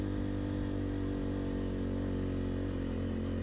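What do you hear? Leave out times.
Kawasaki KLX300R's single-cylinder four-stroke engine running steadily under way at riding revs.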